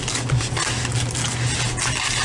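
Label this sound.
foil wrapper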